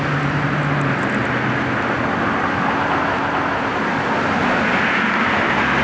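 Steady rushing of road traffic with a low hum, swelling about five seconds in.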